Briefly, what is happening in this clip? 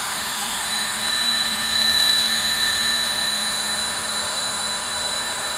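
Roban EC130 800-size electric scale RC helicopter hovering at a 1,000 RPM head speed. Its motor and rotors make a steady high-pitched whine.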